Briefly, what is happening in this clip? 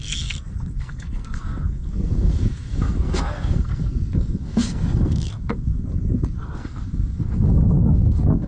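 Wind and water noise on the open deck of a small fishing skiff.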